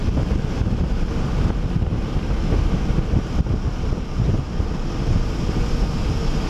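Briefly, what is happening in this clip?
Cabin noise of a 2011 Honda Civic Si at speed on a wet track.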